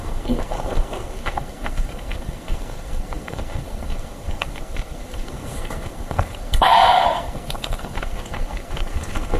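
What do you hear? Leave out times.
Close-miked eating of spicy seafood kalguksu noodles.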